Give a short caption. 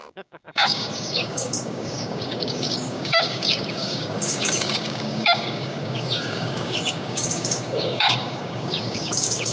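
Birds calling over outdoor ambience.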